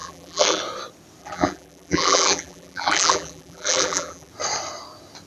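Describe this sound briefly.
A man breathing hard from climbing stone steps.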